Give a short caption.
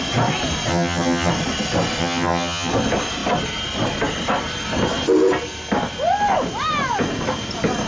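Steam locomotive No. 89, a 2-6-0, drifts slowly past close by, its steam hissing steadily with scattered knocks from the engine.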